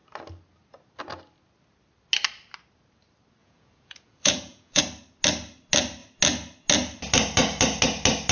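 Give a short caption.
Small hammer tapping a punch to peen the rivet that holds the flint wheel on a Zippo lighter insert, each blow a sharp metallic strike with a short ring.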